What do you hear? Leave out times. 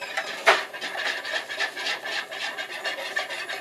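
Whisk beating thin pancake batter in a bowl: a fast, steady scraping against the bowl.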